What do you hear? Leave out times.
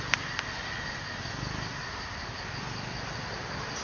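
Steady outdoor background noise with a low rumble like distant traffic.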